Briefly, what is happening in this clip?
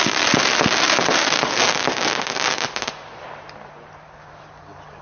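Lesli 'Gatekeeper' 64-shot 20 mm fireworks battery firing: a rapid string of shots and bursts over dense crackling.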